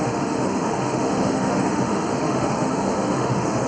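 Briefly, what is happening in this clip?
Steady, even running noise of a CNC machine whose tool is cutting a notched pattern into a metal cylinder.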